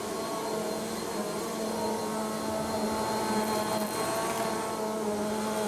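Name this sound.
vacuum cleaner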